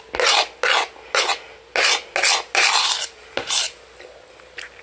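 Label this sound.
spoon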